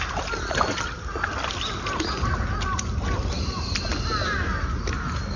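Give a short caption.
Water sloshing and splashing around the legs of a Malayan tapir as it wades through a shallow pool.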